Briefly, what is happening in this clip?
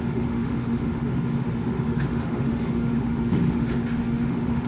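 Steady mechanical hum of commercial kitchen equipment running, with a few light clicks and scrapes of a utensil against a pan of fries on the range.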